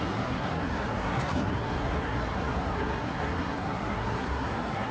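R160B subway car's doors sliding shut, ending in a single knock about a second in, over the steady noise of the train standing in the station.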